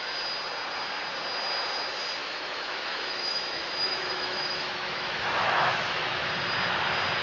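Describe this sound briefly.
Airbus A350-900 jet engines (Rolls-Royce Trent XWB) during a landing rollout on a wet runway.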